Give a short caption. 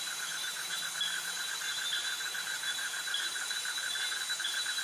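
Tropical forest insect chorus of cicadas and crickets: a steady high-pitched buzz.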